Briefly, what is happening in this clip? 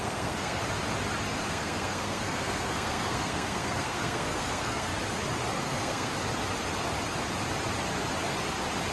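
FlowRider surf simulator's pumped sheet of water rushing steadily up the padded slope.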